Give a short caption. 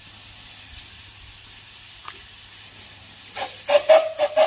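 Steam tank engine standing with a steady hiss of steam.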